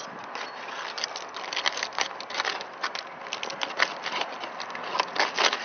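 Aluminium foil crinkling and crackling as a knife slices a cooked steak lying in it: a quick, irregular run of small clicks and crackles, busiest a little past halfway.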